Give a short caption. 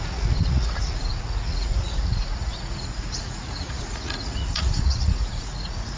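Insects chirping steadily over a low, uneven rumble.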